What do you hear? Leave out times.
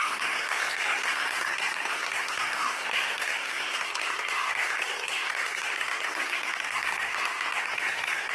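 Audience applauding.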